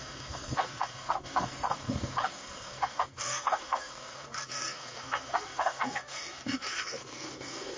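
Chickens clucking in many short, irregular notes, over a steady high hiss.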